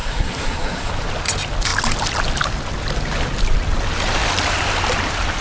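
Wind buffeting the microphone over choppy shallow bay water, with short splashes as a hooked toadfish flaps at the surface on the line.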